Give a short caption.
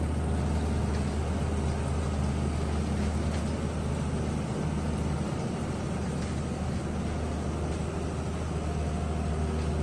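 Heavy engine of the barn-scraping machine running steadily with a deep, even hum.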